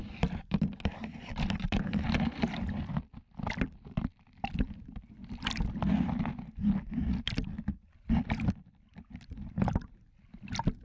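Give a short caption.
Small lake waves sloshing and gurgling over and around a half-submerged camera's waterproof housing, heard muffled through the housing as a heavy low rumble with many irregular clicks and knocks.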